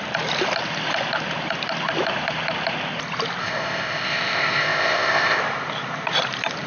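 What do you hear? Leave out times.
Chef's knife chopping spring onions on a thick wooden chopping board: a few separate knocks.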